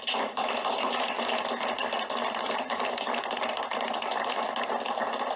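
Audience applauding, a dense crackle of many hands clapping that starts suddenly just after the start and is cut off abruptly near the end.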